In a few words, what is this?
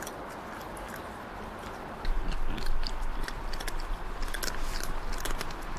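cat chewing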